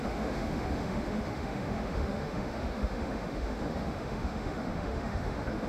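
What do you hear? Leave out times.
Steady wash of ocean surf mixed with wind noise.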